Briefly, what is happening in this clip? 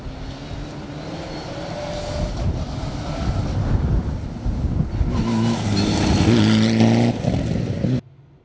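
Rally cars running hard on gravel stages, heard in separate passes joined by cuts.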